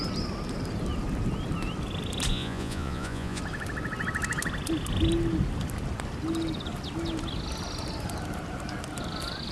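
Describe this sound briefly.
Forest birds singing: chirps and short buzzy trills from several birds, over a steady low rumble.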